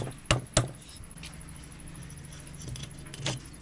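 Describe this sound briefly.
Hammer striking wooden timbers, driving an interlocking three-way wooden joint together.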